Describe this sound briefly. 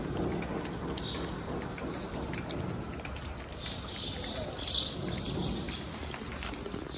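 Cats chewing chunks of wet cat food close to the microphone, a low irregular crackle of small clicks, while birds chirp in short bursts over and over in the background.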